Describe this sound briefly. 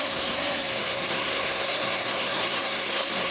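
Ingersoll 4223 garden tractor's engine running steadily, driving a Berco snowblower that is throwing snow.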